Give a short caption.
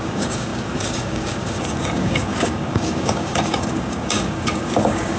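Gloved fingers threading a bolt by hand and handling a plastic splash shield under a car's front bumper: scattered small clicks, taps and rubbing, a few sharper ticks now and then.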